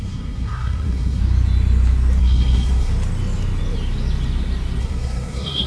Soundscapes > Urban
A recording in a residential area.
ambience, birds, Field, recording, residential, traffic